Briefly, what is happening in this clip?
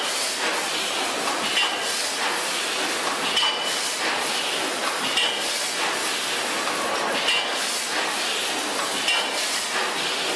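Zengran Pack VFS5000FS twin-tube vertical form-fill-seal packaging machine running, a steady mechanical hiss under a rapid clatter of clicks and clinks.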